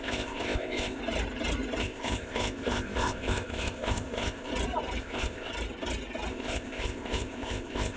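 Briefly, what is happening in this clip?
Diesel engine of heavy machinery idling steadily with an even pulse and some rattle.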